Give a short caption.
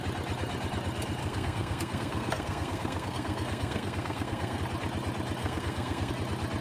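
Small engine driving a sugarcane juice crusher, running steadily with a rapid, even thump.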